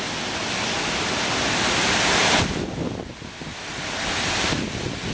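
Ocean surf rushing, with wind buffeting the microphone. The rush swells to a peak about halfway, drops off sharply, then builds and falls away again near the end.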